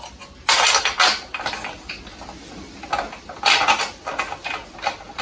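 A series of sharp metal clinks and knocks from steel brake parts being handled: bolts and the steering arm knocking against the disc brake caliper bracket and dust shield as they are fitted to the spindle.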